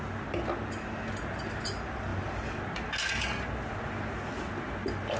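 A few light clinks and knocks of metal kitchen utensils, with one short scrape about two and a half seconds in, over a faint steady hum.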